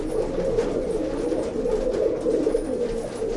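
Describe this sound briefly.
A flock of domestic pigeons cooing continuously, many low overlapping coos at once.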